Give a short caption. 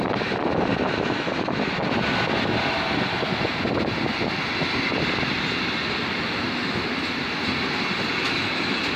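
Freight train of container and tank-container flat wagons rolling past.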